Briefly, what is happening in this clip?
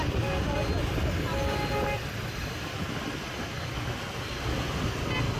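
City street traffic heard from a moving motorbike or car: a steady rumble of engines, tyres and wind on the microphone.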